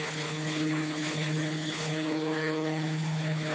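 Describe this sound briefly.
A few light knocks on a pickup truck bed.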